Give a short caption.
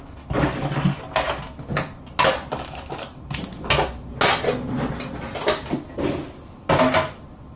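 Hands unboxing an Upper Deck Premier hockey card tin: a run of separate sharp clicks and knocks as the metal tin and its box are handled and set down.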